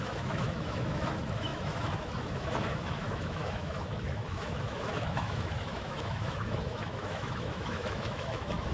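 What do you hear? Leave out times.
Steady harbour ambience: wind rumbling on the microphone over a constant wash of water, with no distinct events.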